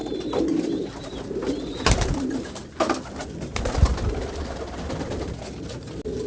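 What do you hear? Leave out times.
French meat pigeons cooing.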